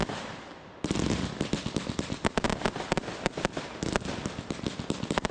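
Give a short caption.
Aerial fireworks display: dense, rapid bangs of shells and cakes launching and bursting, with a few short lulls.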